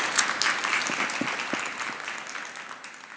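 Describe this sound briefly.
Audience applauding.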